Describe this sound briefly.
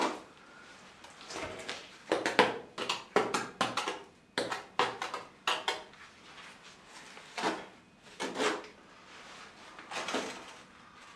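Grout being scraped and pressed into the joints of a stone flagstone floor with a hand tool: irregular scraping strokes, some in quick runs of short strokes, with short pauses between.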